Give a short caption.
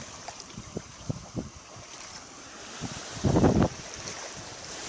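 Small waves washing up on a sandy beach, a steady hiss, with wind buffeting the microphone in uneven low rumbles.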